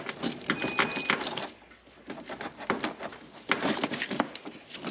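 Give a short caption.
Plastic-sheathed engine wire harness being pushed and worked into place around the engine: irregular rustling, scraping and clicking of the loom against metal.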